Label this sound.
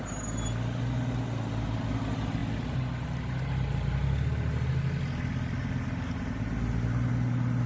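SUV engine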